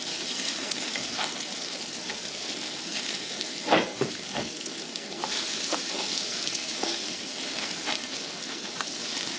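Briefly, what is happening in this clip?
Sausage patties sizzling steadily on a flat griddle over a propane camp stove, with bread toasting beside them. A few sharp metal clicks from the spatula and tongs on the griddle stand out.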